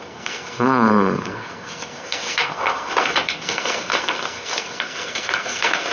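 Paper rustling and crackling as a letter and card are handled and unfolded. About a second in, a short vocal sound falls in pitch.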